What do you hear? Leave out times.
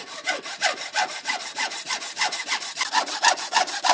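An angle grinder with a sanding pad runs against the wood and is switched off.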